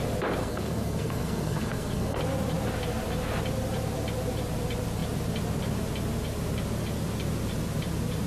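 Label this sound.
clock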